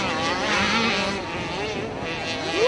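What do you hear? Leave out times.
Motocross dirt bike engines revving, their pitch rising and falling as the riders open and close the throttle, with more than one bike heard at once.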